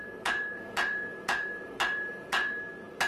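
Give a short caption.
Hand hammer striking red-hot wrought iron on an anvil, each blow with a ringing note from the anvil.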